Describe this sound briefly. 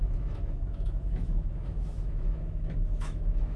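Tyne and Wear Metrocar (Class 994) running and slowing into a station.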